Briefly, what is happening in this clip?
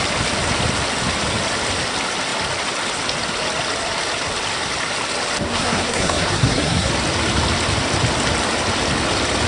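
Steady rushing of running water from a forest stream.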